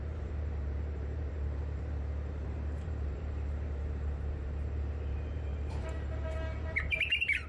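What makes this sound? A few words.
bulbul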